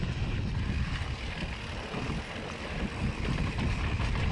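Mountain bike riding down a dirt trail, heard from a camera on the bike: a steady rough rumble of wind on the microphone and tyres on dirt, with short rattles of the bike over bumps.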